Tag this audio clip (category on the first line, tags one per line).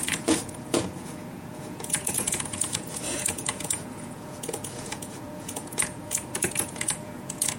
Sound effects > Other mechanisms, engines, machines
Gamer
Keyboard